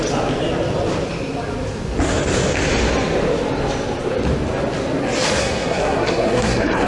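Indistinct voices in a large, echoing hall, with several short, sharp knocks or thuds; the loudest comes about two and a half seconds in.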